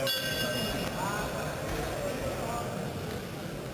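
Boxing ring bell struck about a quarter second in. Its ringing tone fades over a second and a half or more, over crowd noise and shouted voices.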